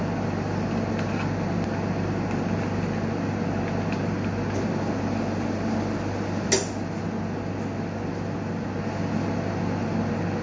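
Newmed Kronos S benchtop autoclave running in its cycle: a steady low machine hum, with one sharp click about halfway through.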